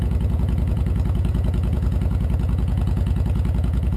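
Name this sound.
motorcycle engine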